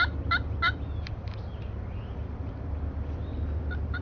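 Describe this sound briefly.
Turkey yelping.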